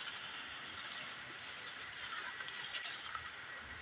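Insects in the surrounding forest keep up a steady, high-pitched chorus. A single sharp click comes about three seconds in.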